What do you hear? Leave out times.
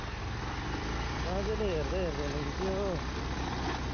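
Motorcycle engine running at low speed as the bike rides over a rough, rocky dirt road, with a steady low rumble.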